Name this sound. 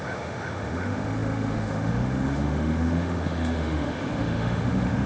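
hum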